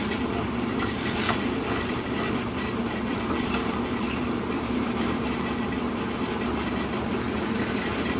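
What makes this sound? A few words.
drill press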